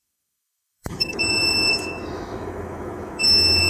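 Luminous home inverter's low-battery warning buzzer sounding two long, high-pitched beeps, the second starting a little over a second after the first ends: the inverter's Exide tubular battery is nearly flat and the inverter is about to shut off. A low hum runs under the beeps.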